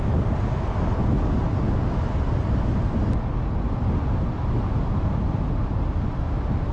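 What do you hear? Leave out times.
A car driving steadily along a paved road: a continuous low rumble of engine and tyres.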